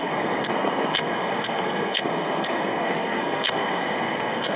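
Sharp, short clicks of a computer mouse, a few loud and others faint, falling roughly once a second over a quiet steady hiss.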